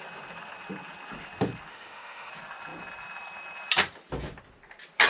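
Cordless powered caulking gun's motor running with a steady whine as it pushes out glue, cutting off about three and a half seconds in. Then a string of sharp knocks and clicks of tools handled against the timber frames.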